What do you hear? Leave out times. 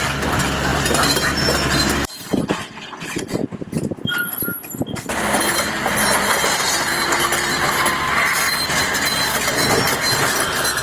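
Doosan DX235 crawler excavator running steadily as it drags a cable plough through stony roadside ground.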